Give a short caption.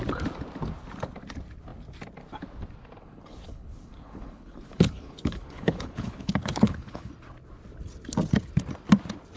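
Irregular sharp knocks and thumps from landing and handling a freshly hooked fish.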